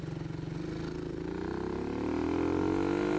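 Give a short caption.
Coolster 125cc ATV's single-cylinder four-stroke engine, fitted with an aftermarket high-performance CDI, running under way at a steady speed.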